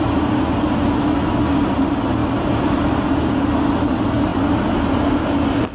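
Steady cabin noise of a Boeing 757-300 airliner on approach, heard from a front-row window seat: an even rush of air and engine noise with a strong low hum. The sound dips sharply for a moment near the end.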